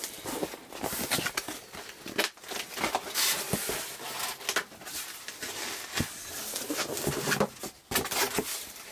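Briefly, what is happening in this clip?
A cardboard shipping box being cut and pulled open: a blade scraping and slicing through the box tape, with tape tearing and the cardboard flaps rustling and scraping in an irregular run of short sharp sounds.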